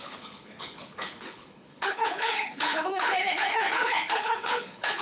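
Hand clapping that breaks out about two seconds in, quick and continuous, with excited voices over it.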